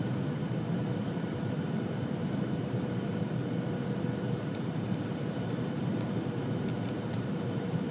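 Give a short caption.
Steady airliner cabin noise during the descent to landing.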